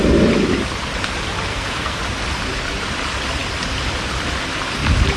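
Steady rushing noise of falling and running rainwater, with a low rumble underneath.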